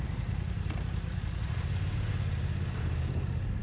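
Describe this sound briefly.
BMW F900XR parallel-twin motorcycle engine running on the road, with wind rushing over the microphone.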